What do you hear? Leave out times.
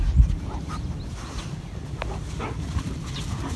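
Dogs panting and scrabbling in loose dry dirt while digging.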